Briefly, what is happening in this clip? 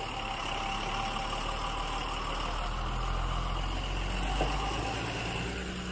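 Tata tipper truck's diesel engine running as the truck drives slowly past, growing louder as it comes close and fading as it pulls away.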